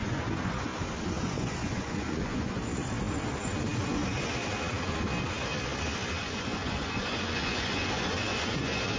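Distant Boeing 737 jet engines at takeoff power as the airliner starts its takeoff roll. A rumble grows slowly louder, and a thin steady whine comes in about three and a half seconds in.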